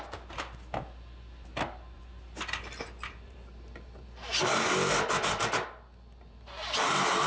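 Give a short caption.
A handheld power driver driving screws into a wooden newel post.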